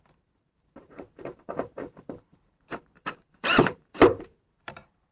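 Cordless drill-driver with a screwdriver bit run in short bursts against a porthole's inner frame, backing out its screws: about a dozen brief whirs and knocks, the two loudest about three and a half seconds in.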